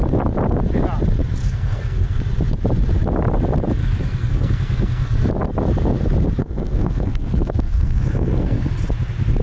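Polaris RZR XP 1000 side-by-side's engine running as it crawls over a slickrock crack, with a steady low rumble and wind on the microphone. Onlookers' voices come and go over it.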